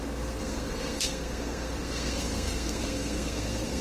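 A steady low room hum with one short, high tick about a second in as a small flathead screwdriver works a slotted grub screw on an RDA's coil post, tightening down the coil leads.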